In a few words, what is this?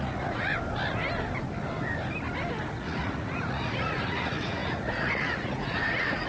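birds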